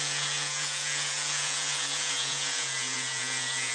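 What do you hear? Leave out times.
Angle grinder with a sanding disc running steadily against a pallet-wood board, a motor whine over the rub of the disc on the wood.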